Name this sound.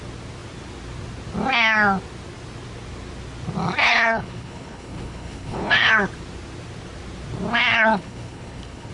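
cat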